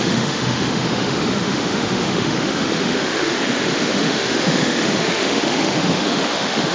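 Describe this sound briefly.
Ocean surf breaking and washing up a sandy beach: a steady, even rush of noise with no let-up.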